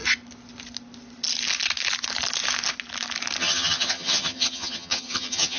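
Wax-paper wrapper of a 1991 Topps Traded baseball card pack being torn open and crinkled, starting about one and a half seconds in and stopping just before the end, after a few light clicks. A faint steady hum runs underneath.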